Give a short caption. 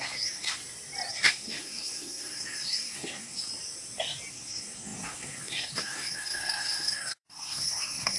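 Rural outdoor ambience.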